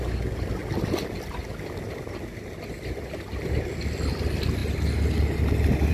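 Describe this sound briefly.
Inboard diesel engine of a large wooden fishing boat running steadily at low revs, a continuous low rumble as the boat moves slowly past.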